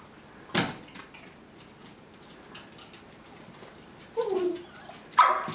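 A dog whines and yelps in short excited calls: a falling whine about four and a half seconds in, then a louder, sharper yelp. A sharp knock sounds under a second in.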